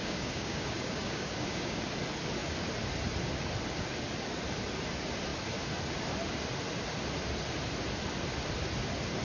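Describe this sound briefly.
Small waterfall pouring over a stone weir into a pool: a steady, even rush of falling water.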